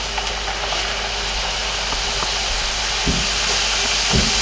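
Strips of khvorost dough deep-frying in hot vegetable oil in a pot: a steady sizzle.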